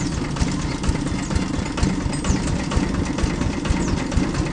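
Small engine running steadily, driving a straw-chopping shredder machine, with a regular low pulsing throb.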